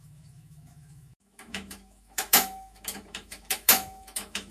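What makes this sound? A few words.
spoon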